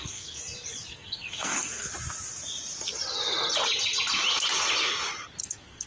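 Birds chirping over a soft outdoor hiss, with a few sharp clicks near the end.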